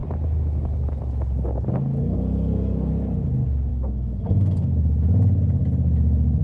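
2017 Polaris RZR XP4 Turbo's turbocharged twin-cylinder engine, through an aftermarket RJWC APX/AL exhaust, heard from the seat while driving slowly. The engine note rises and falls briefly about two seconds in and gets louder from about four seconds in.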